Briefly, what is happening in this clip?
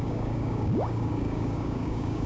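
Motorcycle engine running steadily as the bike cruises, with a few short, sharp rising chirps over it.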